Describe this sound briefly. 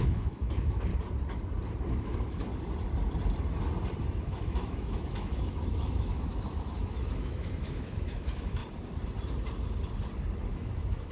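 New York City subway trains running through an open-air station: a steady rumble with wheels clacking over the rail joints.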